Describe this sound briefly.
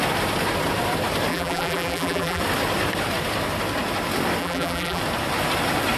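Wheat thresher powered by a Fiat 640 tractor's diesel engine, running steadily under load as sheaves of wheat are fed into its drum. The noise is loud and continuous, with no pauses.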